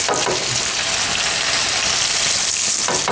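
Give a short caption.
Tomato sauce sizzling in a non-stick frying pan on a gas burner.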